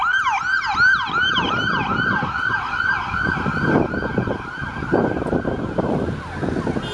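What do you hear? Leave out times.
Emergency vehicle sirens.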